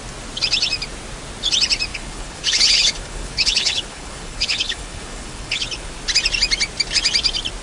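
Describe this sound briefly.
Barn owl calls.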